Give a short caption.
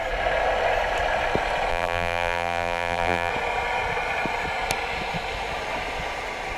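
Steady underwater drone and hiss heard through the camera's housing.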